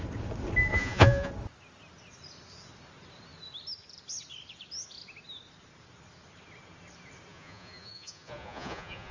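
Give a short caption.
Low road rumble inside a moving car.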